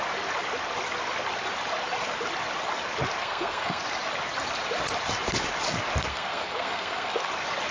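Steady rush of running water from a stream, with a few footsteps snapping twigs on the forest floor a little past halfway.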